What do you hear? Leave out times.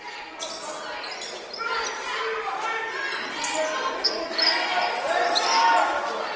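A basketball being dribbled on a hardwood gym floor amid a steady mix of crowd chatter and shouting voices, echoing in a large gymnasium.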